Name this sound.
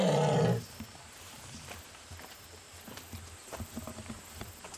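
tiger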